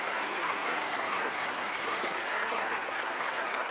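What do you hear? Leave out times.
Studio audience applauding, a dense, even clapping that holds steady.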